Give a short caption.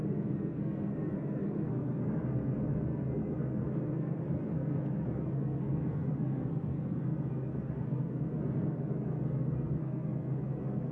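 Steady low road and engine noise inside a moving car's cabin, with no change in level throughout.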